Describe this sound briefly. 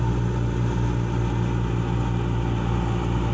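Old Fiat 480 tractor's diesel engine running steadily under load, driving a wheat thresher through its PTO, with the thresher's drum adding a noisy whir.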